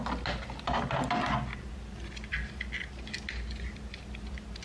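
Glass and metal decorations being handled on a mirrored metal tray and a wooden tabletop: a quick run of light clinks and taps in the first second and a half, then scattered single clicks.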